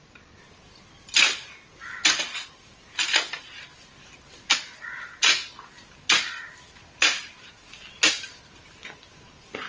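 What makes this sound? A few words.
digging tool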